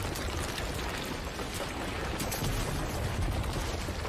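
Steady rushing noise with scattered pattering and two dull thuds a little under a second apart, about two and a half and three and a half seconds in: rock and snow falling as a snow leopard and an ibex tumble down a mountainside.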